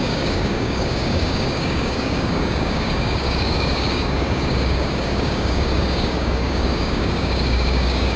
蓬萊溪生態園區, Nanzhuang Township - Ecological protection area
Ecological protection area, Cicadas, Insects, The sound of birds, Traffic sound, Binaural recordings, Sony PCM D100+ Soundman OKM II